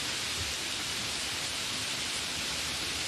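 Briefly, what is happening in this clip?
Steady heavy rain falling: an even, unbroken hiss.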